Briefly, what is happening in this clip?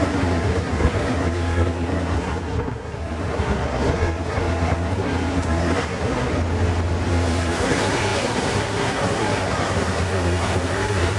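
Volvo Super Olympian double-decker bus heard from inside the lower deck while under way.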